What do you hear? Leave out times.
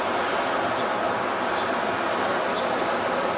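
Steady outdoor noise over a demolition site, a constant hum of distant machinery and city traffic.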